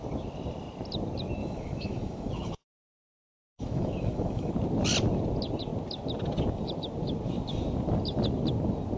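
Steady low rumble of wind on an outdoor nest microphone, with short high bird chirps in quick groups of two to four. The sound cuts out completely for about a second a little before the middle, and a single sharp click comes a little past the middle.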